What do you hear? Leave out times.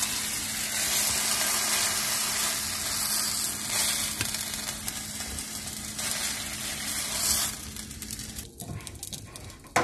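Scrambled eggs sizzling in a hot nonstick frying pan while a silicone spatula stirs and scrapes them.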